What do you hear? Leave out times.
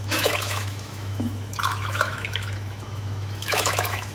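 Water poured from a drinking glass into a pot of green lentils, several glassfuls one after another, each pour splashing onto the lentils.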